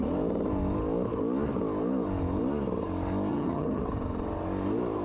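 TM EN 300 fuel-injected two-stroke single-cylinder enduro engine, revving up and down again and again as the throttle is worked through a muddy trail.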